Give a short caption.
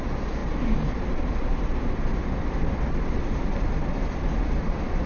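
Steady rumble and hiss of a vehicle on the move: low road and engine noise that holds without a break.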